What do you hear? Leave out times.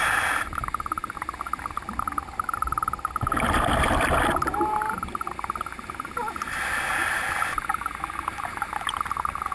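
A scuba diver breathing underwater through a regulator: quieter stretches of breathing broken by gurgling rushes of exhaled bubbles, several times.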